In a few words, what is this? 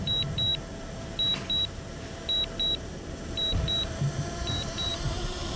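drone controller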